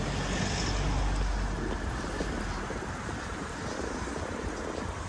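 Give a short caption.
Road traffic.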